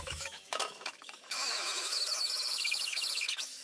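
Corded handheld electric drill running for about two seconds, its motor whine wavering and dropping in pitch as it bores into a plywood speaker panel. A few sharp knocks come before it.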